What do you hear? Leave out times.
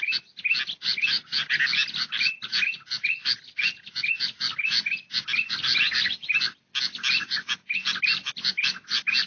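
Bird-lure recording of bulbul calls.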